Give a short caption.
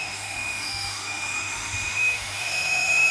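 Coaxial model multicopter flying, its motors and contra-rotating propellers giving a steady, high whine that wavers slightly in pitch.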